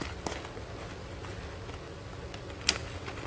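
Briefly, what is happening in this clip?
Handling of a small handmade paper album hung with metal trinket pins and charms.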